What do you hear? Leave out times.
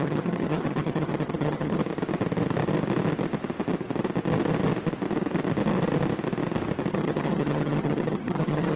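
Fireworks closing barrage.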